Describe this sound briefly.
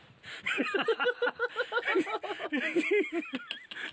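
People laughing and shouting with excitement.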